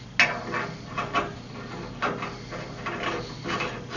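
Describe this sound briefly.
A rag wiping and rubbing over freshly cut threads on a steel pipe end.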